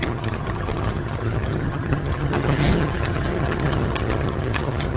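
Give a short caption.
Riding noise from a bicycle on a paved path.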